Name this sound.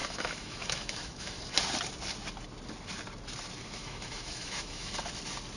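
handling noise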